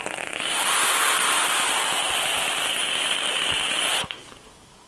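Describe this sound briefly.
A 0.17 ohm coil in a dripping atomizer on a mechanical mod sizzles and crackles as it is fired, with air drawn through it. It runs in two stretches.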